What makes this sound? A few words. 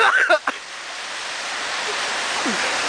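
running water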